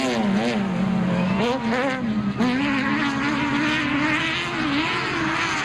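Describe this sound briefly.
Autocross race cars running flat out on a dirt track, engines revving up and down through the gears.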